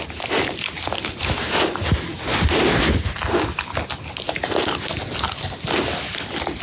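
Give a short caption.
A dachshund chewing and gnawing a plush soft toy: irregular soft crunches and wet mouthing of teeth working the corduroy fabric and stuffing.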